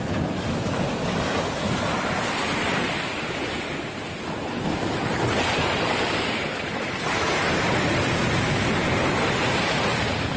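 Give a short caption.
Ocean surf washing up the beach.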